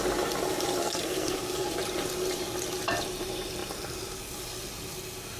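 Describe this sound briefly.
Water poured from a mug into an aluminium pressure cooker full of pork ribs and onions, a steady splashing pour that slowly grows quieter.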